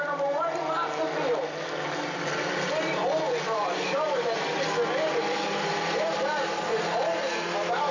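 Bomber-class stock car engines running around the oval as a steady drone, with an unintelligible public-address announcer's voice echoing over it.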